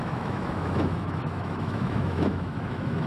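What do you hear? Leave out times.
Straight-piped New Holland six-cylinder tractor engine running under load while pulling a working square baler.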